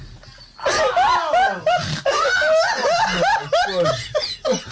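A woman laughing hard in choppy, high-pitched peals that rise and fall, starting about a second in.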